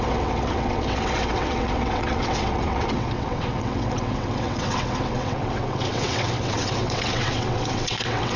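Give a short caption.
Kitchen food-prep sounds over a steady low hum of kitchen equipment: scattered clinks, scrapes and knocks of a metal spatula and burger buns on a wire rack over a steel tray.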